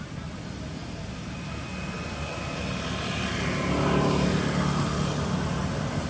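A passing engine, growing steadily louder to a peak about four seconds in, then easing off slightly.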